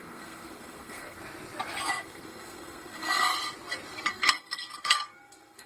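A metal fidget spinner clinking and scraping against a microwave's glass turntable as it is picked up with an oven mitt: a few scattered clinks, the sharpest between four and five seconds in.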